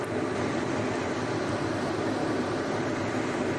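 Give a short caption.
Steady rushing noise of a gas burner heating a wok of water at the boil, unchanging throughout.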